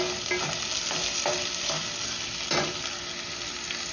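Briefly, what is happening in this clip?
Chopped onion sizzling in oil in a metal pot, stirred with a wooden spatula that knocks and scrapes against the pot in irregular clicks.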